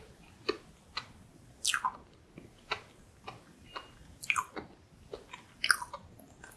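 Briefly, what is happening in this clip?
Close-miked ASMR chewing of a soft chocolate dessert.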